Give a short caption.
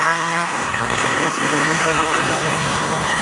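Large two-stroke Stihl 070 chainsaw running hard.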